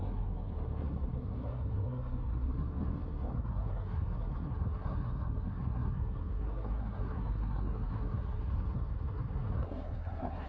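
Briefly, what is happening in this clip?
BMW R1200 GS Adventure's boxer-twin engine running steadily as the motorcycle rides along a gravel dirt road, with heavy low rumble and road noise.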